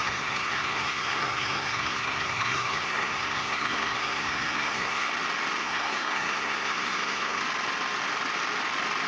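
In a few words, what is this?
reciprocating saw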